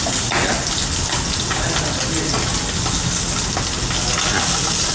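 Salmon fillet sizzling steadily skin-side down in a hot frying pan on a gas burner, the skin being seared first so it crisps and does not stick. A sharp click about half a second in as the metal tongs touch the pan.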